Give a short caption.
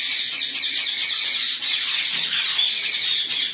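Alexandrine parakeets squawking: long runs of rapid, harsh, repeated calls, broken by a few short pauses. A few faint rising whistles sound in between.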